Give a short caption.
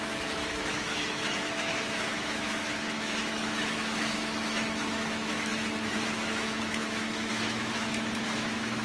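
Automatic horizontal hydraulic baling press running.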